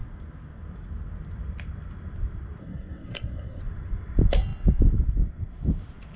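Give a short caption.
Manual caulking gun clicking several times at irregular intervals as its trigger is squeezed to lay adhesive.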